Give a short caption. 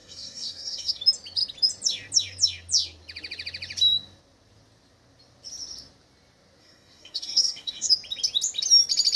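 Silver goldfinch × canary mule singing.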